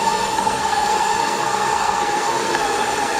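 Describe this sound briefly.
Drive motors of a tracked remote-control aircraft tug whining as they speed up, running at a steady pitch while moving a jet by its nose wheel.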